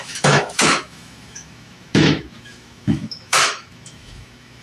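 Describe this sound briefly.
A run of quick sharp clicks and knocks.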